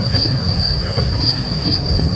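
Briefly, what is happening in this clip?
Crickets chirping.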